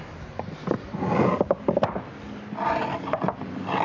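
Flat stone slabs being handled on a stack: scraping and a quick run of sharp clinks and knocks about halfway through as pieces are lifted and set down against one another.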